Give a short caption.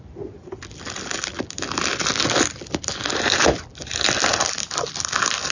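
Foam-bead slime (floam) squeezed and pulled by hand, a crackling of many small clicks in uneven bursts as the beads rub and press together.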